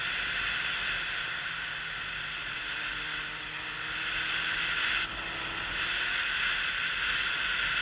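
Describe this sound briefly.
Sport motorcycle on the move: a loud, steady rush of wind and road noise with the engine's hum underneath, its pitch slowly rising and falling.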